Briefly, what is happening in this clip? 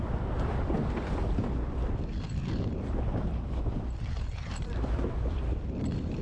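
Strong wind buffeting the microphone over open sea, with rushing, splashing water around a boat.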